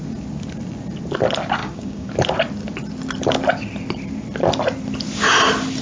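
Gulping an iced drink from a glass mug: four swallows about a second apart, then a short breathy exhale near the end.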